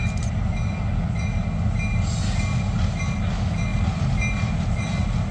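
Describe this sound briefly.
Diesel-electric locomotive approaching at low speed, its engine rumble slowly growing louder.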